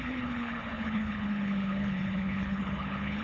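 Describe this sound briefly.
Onboard sound of a track car's engine lapping a circuit. The engine note rises and falls slowly through the corners and straights, with a few sudden short dips in pitch where the throttle is lifted or a gear is changed. Wind and road noise run steadily underneath.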